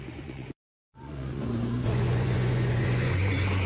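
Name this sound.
diesel engine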